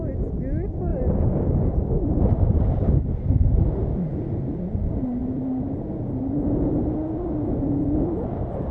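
Wind buffeting the camera's microphone during a tandem paraglider flight: a loud, steady rush with a ragged low rumble. A person's voice sounds briefly at the start and again, wavering, through the middle.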